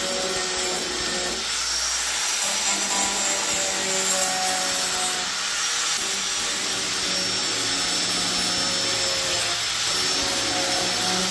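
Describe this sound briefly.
Handheld electric grinder running continuously, its disc grinding down the freshly cut sheet-metal edges of the louver openings in a Jeep Cherokee hood. A steady high motor whine over a harsh grinding hiss.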